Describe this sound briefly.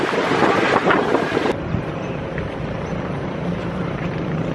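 Wind rushing over the microphone with road and engine noise while riding in an open-windowed bus.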